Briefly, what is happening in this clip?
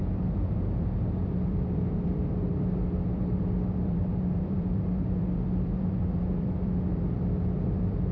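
Steady cabin noise of an Airbus A319 on descent, heard from a seat over the wing: the engines' drone and rushing air, with a constant low hum.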